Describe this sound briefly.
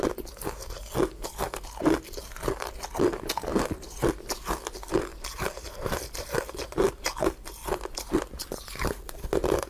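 Close-miked biting and chewing of hard ice.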